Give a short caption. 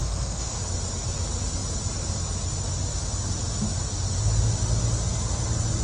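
A steady, shrill insect chorus drones high, swelling and fading in long waves, with a low rumble underneath.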